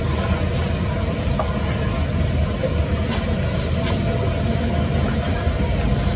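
Steady low rumble of a motor vehicle engine running, with two faint clicks about three and four seconds in.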